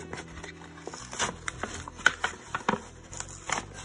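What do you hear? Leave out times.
Cardboard product box being torn and pried open by hand: irregular crackles, snaps and tearing of stiff paperboard as the sealed box resists opening.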